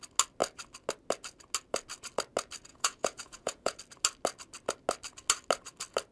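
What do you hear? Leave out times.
A pocket cajón, a small hand-held wooden box drum, tapped with the fingertips in a samba rhythm that mixes deeper bass strokes with sharper high strokes.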